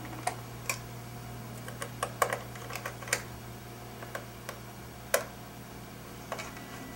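Small screwdriver unscrewing the three tiny screws of a 15-inch MacBook Pro's RAM access door: faint, irregular clicks and ticks of the tool on the screws and the metal case.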